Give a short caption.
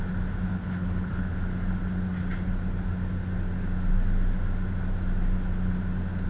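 Tugboat's engines running as a steady low drone, heard from inside the wheelhouse, with a faint higher whine over it and a few light clicks.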